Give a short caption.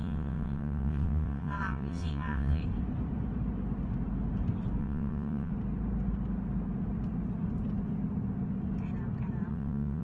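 Steady road and engine noise from inside a car driving through a road tunnel, with a low drone.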